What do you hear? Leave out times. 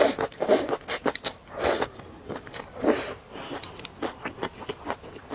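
A person eating, close-miked.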